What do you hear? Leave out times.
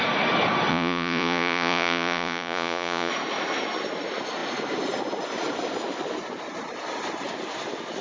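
Boeing 757-2K2's twin Rolls-Royce RB211 turbofan engines on final approach, a steady roar with a high fan whine.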